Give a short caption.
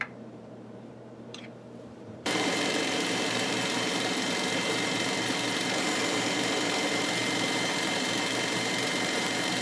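Atlas 618 metal lathe: a faint hum with a few light metallic clicks.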